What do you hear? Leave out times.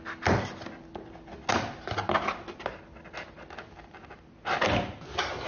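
Cardboard packaging of a flat-pack bookshelf being torn open and handled.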